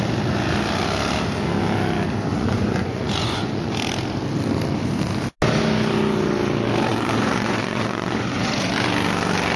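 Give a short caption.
A procession of heavy touring and cruiser motorcycles riding past, their engines rumbling steadily as one bike follows another.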